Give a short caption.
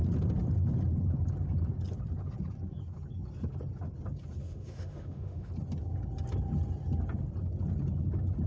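Inside a car's cabin on a rough dirt road: a steady low rumble of engine and tyres with small rattles and knocks.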